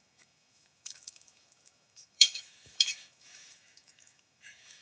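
Close-miked eating sounds: wet chewing and smacking of soft food, with two sharp clicks about half a second apart a little past the middle.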